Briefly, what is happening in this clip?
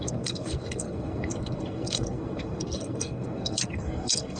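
A person chewing food with the mouth close to the microphone, with soft wet mouth clicks throughout.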